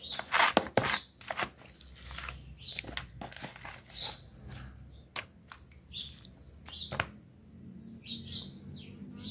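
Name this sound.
bird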